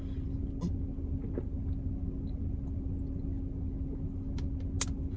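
Steady low hum inside a parked car, with a few faint clicks and crinkles from a plastic water bottle as a man drinks from it.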